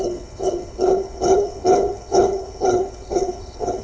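Mantled howler monkey calling in a rhythmic series of short, deep calls, about two a second, growing louder toward the middle. A steady high insect hum runs underneath.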